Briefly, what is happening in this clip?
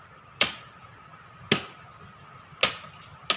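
A machete (bolo) hacking into a tree trunk.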